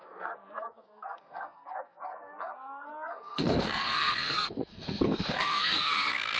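Hunting dogs barking in quick repeated barks at a cornered wild boar. About three and a half seconds in, a sudden much louder, harsh squealing takes over: a wild boar screaming as a dog holds it.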